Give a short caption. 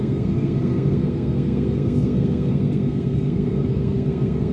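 Airbus A340-600's Rolls-Royce Trent 500 turbofans at climb power after takeoff, heard inside the cabin: a loud, steady deep drone with a steady higher whine above it.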